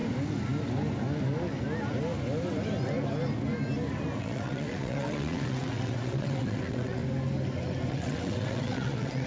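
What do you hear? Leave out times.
Many people talking and calling out at once, with a jet ski engine running out on the water and small waves washing onto the shore.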